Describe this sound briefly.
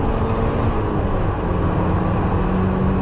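A Mazda's engine heard from inside the cabin, running hard at high revs through a track lap. Its pitch dips and climbs back a few times as the driver lifts and shifts, over steady wind and road noise.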